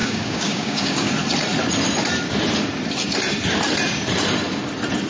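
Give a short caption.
Passenger train coaches rolling past close by, a steady rumble with repeated wheel clicks over the rail joints.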